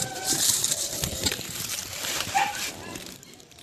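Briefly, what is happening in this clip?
Plastic wrap and cardboard boxes rustling as a new filter is unpacked by hand.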